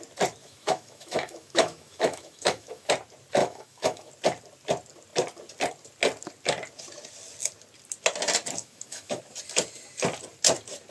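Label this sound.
knocking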